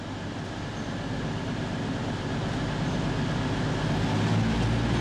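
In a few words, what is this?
diesel train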